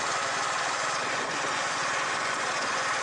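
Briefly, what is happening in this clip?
Motorcycle engine running steadily while riding, mixed with steady wind and road noise.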